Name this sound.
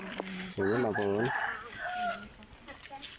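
rooster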